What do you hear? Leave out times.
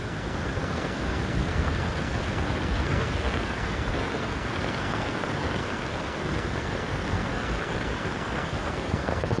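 Steady rain falling on a wet road, a constant even hiss.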